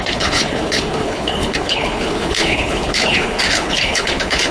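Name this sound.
woodworking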